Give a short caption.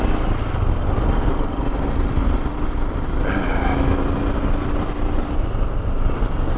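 Royal Enfield Himalayan's single-cylinder engine running steadily as the motorcycle is ridden along, with a heavy low rumble.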